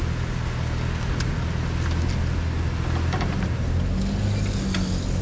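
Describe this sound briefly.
Nissan Frontier Pro-4X pickup's V6 engine running as the truck tows a loaded trailer through a grassy field.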